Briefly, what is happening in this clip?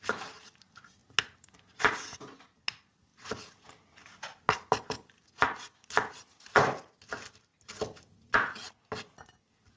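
Kitchen knife chopping tomatoes on a plastic cutting board: many sharp taps of the blade striking the board, in irregular runs with short pauses.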